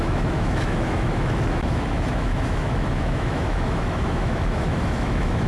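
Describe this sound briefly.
Steady road noise from a moving car, with tyre and engine rumble heard from inside the cabin.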